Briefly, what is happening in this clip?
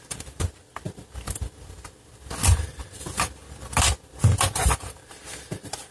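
Plastic case of an HP Pavilion 15 laptop being handled and turned over on a desk: irregular knocks, clicks and scraping.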